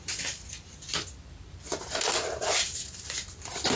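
Paper leaflets and a cardboard box being handled: several short rustles and scrapes, the loudest around the middle.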